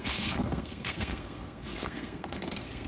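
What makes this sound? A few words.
paper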